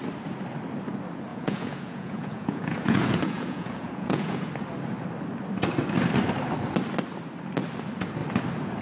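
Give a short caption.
Fireworks display.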